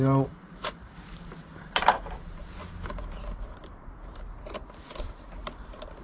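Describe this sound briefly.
Ratchet socket wrench clicking and tools tapping on metal as a 10 mm bolt is undone from the 100 amp main fuse in a car's engine-bay fuse box. The clicks come irregularly.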